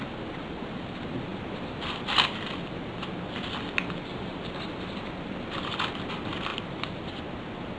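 Folded paper origami modules rustling and crinkling in the hands as they are slid onto one another, in a few short bursts, the loudest about two seconds in and another cluster about five and a half seconds in.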